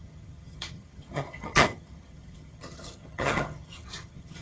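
The top cover of a Bang & Olufsen VX4000 VHS video recorder being slid and lifted off its chassis. There are a few light clicks, then a scrape that ends in a sharp knock just under one and a half seconds in, and a longer scraping rub about three seconds in.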